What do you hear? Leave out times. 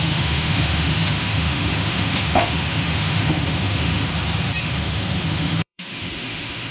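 Mixed vegetables sizzling as they are stir-fried in a metal kadhai, with a metal spatula clicking against the pan a few times.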